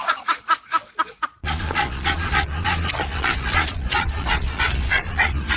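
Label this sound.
dog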